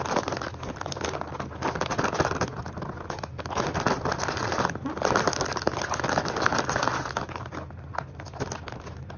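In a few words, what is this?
snack bag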